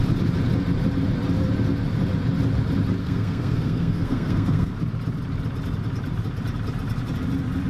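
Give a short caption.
First-generation Chevrolet Camaro convertible's engine running with a loud, steady low rumble.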